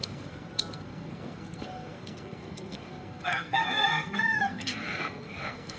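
A rooster crows once, about three and a half seconds in: a pitched call of about a second and a half that bends at its end, then trails off.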